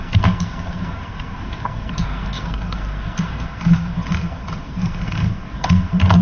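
Computer keyboard keys pressed now and then, a few scattered taps with the strongest pair near the end, over a steady low hum.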